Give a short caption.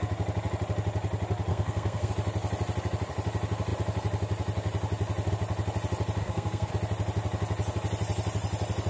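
Motorcycle engine idling steadily with an even low pulse, while an aerosol can of chain lube hisses in several short sprays onto the drive chain.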